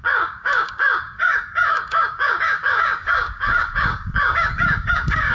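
Crows cawing in a fast, unbroken series, about three harsh caws a second. About three and a half seconds in, a low rumble joins them.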